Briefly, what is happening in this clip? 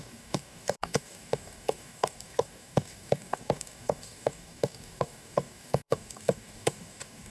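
Chili peppers pounded with a pestle in a small bowl.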